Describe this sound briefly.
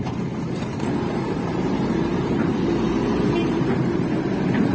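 Diesel engines of a Kobelco crawler excavator and a Mitsubishi Canter dump truck running steadily while the excavator loads sand and gravel into the truck's bed, with a few sharp knocks.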